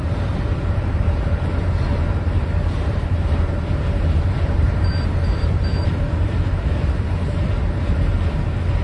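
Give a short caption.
Steady low rumble of a vehicle on the move, unchanging throughout.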